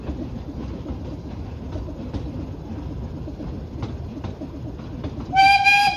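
Narrow-gauge steam train running, a steady rumble of carriage and wheels on the track. Near the end the locomotive's steam whistle gives one short blast, the loudest sound.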